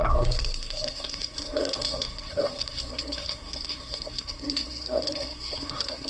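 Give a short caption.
Underwater ambience.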